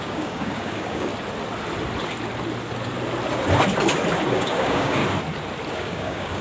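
Small sea waves washing against a rocky shore as a steady wash of water noise, with a louder surge lasting about two seconds midway.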